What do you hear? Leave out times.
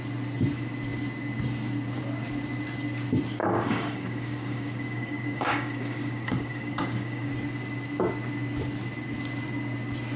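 A wooden rolling pin knocking and bumping on a table as pizza dough is rolled out, with a handful of sharp knocks.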